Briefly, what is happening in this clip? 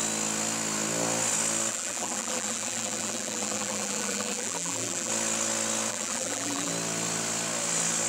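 CPAP machine and mask giving a steady buzzing hum at one pitch, wavering briefly a few times.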